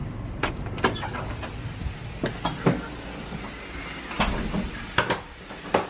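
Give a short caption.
Footsteps and a door opening and closing, heard as scattered knocks and clicks over a steady low rumble, with bumps from the handheld camera being carried.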